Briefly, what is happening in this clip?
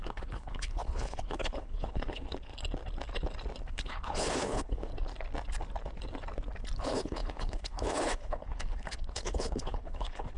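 Close-miked slurping and chewing of noodles from a bowl of soup, in short irregular bursts.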